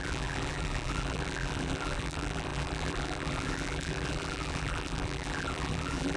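Stepper motors of a running 3D printer whining in repeated rising-and-falling glides, about one every second and a half, as the print head speeds up and slows down between moves. A few short clicks sound over it.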